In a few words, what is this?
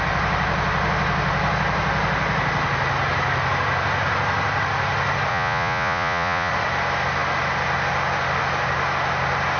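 motorcycle engine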